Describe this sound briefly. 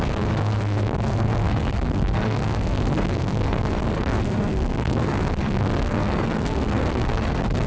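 Loud, steady drone of a CX-20 quadcopter's motors and propellers in flight, heard through the on-board camera's microphone. A low hum under a rushing noise swells and eases as the motors change speed.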